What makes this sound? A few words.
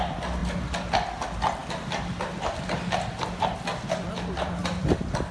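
horse hooves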